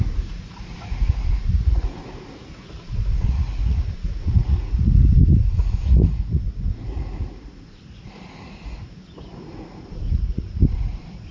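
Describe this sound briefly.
Irregular low rumbling and dull thuds of handling noise from the rod and reel being worked, with a few sharp clicks.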